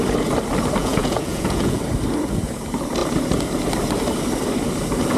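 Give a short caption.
Mountain bike riding fast down a dirt trail: a steady rush of tyre and wind noise with frequent knocks and rattles from bumps.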